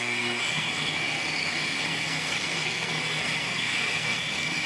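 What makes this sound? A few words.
table saw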